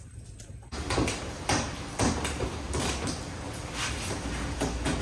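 A run of irregular clicks and knocks from tools and parts being handled at a car's front wheel hub, with the brake rotor exposed. It starts about a second in, after a faint low hum.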